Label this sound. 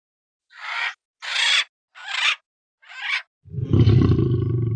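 big cat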